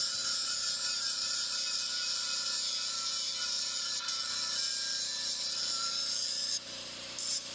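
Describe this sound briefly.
Angle grinder grinding a square steel tube: a steady motor whine with the loud rasp of the disc on metal.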